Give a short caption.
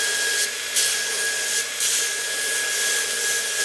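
Belt grinder grinding a small steel part, a sword pommel being shaped against the belt.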